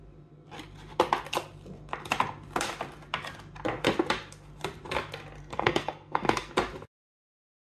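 Clear plastic sheet crinkling and crackling as it is crumpled and handled, with bits of hardened wood filler on it, in a string of crackles about two a second. It cuts off abruptly about a second before the end.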